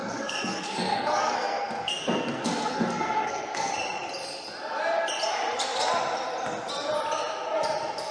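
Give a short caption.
Basketball game sound in a large, echoing gym: a ball bouncing on the hardwood court among voices and shouts.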